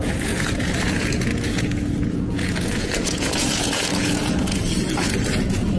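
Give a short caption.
Plastic wrapper of a four-pack of instant noodles crinkling as it is picked up and handled, in two rustling stretches.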